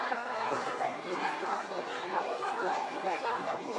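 Chatter of a roomful of people talking at once, an even babble of overlapping voices.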